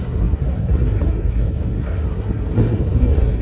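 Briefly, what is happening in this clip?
Freight train of cars loaded with garbage containers rolling past at slow speed: a steady low rumble of steel wheels on rail, with repeated clacks as the wheels pass over rail joints.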